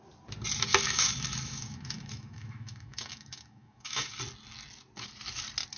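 Rustling, crackling noise from colourful sugar sprinkles being handled and scattered by hand over glazed donuts. It is loudest about half a second in, then comes in shorter bursts.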